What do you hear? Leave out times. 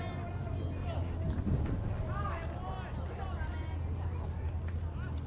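Voices of players and spectators calling out across a baseball field over a steady low rumble.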